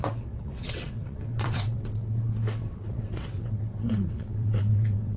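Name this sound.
taco shell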